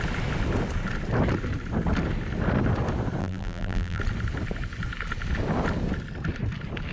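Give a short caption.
Wind rushing over the mountain bike's handlebar-mounted camera microphone as it rides down a dirt jump line, with tyres running on dirt and gravel. Frequent knocks and rattles come from the bike over bumps and jump landings.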